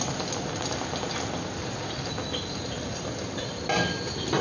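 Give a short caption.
Eggs and sausage slices frying gently in a nonstick pan: a faint sizzle with small crackles.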